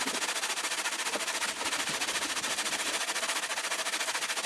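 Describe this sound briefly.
Small hand plane cutting a spruce cello top during rough arching, scraping across the wood. Long runs of rasping strokes come first.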